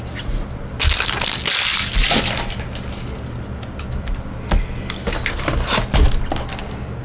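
Plastic trading-card packaging crinkling as it is handled: a cluster of rustling about half a second in, then a few short rustles and taps.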